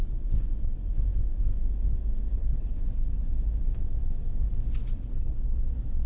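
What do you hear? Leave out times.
A road vehicle driving along: a loud, steady low rumble of engine and road noise.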